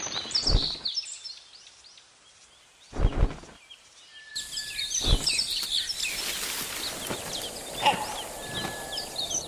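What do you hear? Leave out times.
Forest ambience with many small birds chirping and calling in short, rising and falling notes.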